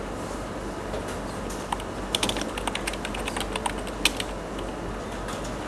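Computer keyboard being typed on: irregular runs of short key clicks as a command is entered.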